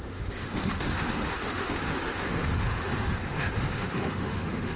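Wind buffeting the microphone on a boat at sea, an uneven low rumble mixed with the wash of water. There is one short knock about three and a half seconds in.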